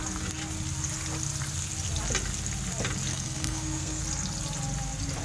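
Chopped garlic sizzling and crackling steadily in hot oil in a wok, being sautéed until golden.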